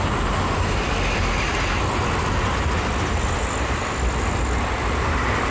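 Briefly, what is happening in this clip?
Outdoor ambience: a steady low rumble of distant road traffic under an even hiss.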